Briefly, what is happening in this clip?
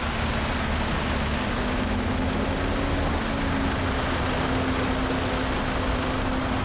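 Engines of a line of stopped police cars running, with road traffic noise under a steady hiss.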